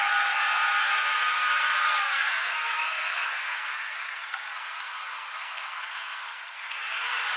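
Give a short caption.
Forklift hydraulic pump whining under load as the roll clamp attachment rotates.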